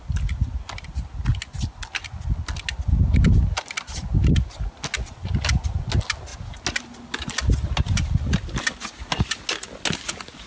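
Walking on a stony mountain path: irregular sharp clicks of trekking-pole tips and boots striking stone, several a second, over bursts of low rumble.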